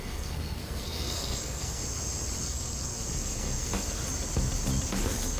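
Insects chirring in a steady high-pitched drone, growing stronger about half a second in, over a low rumble, with a few soft knocks near the end.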